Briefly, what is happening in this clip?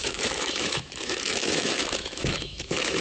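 Plastic bags holding wiring harnesses crinkling and rustling as a hand rummages through them in a foam-lined box, with scattered small clicks.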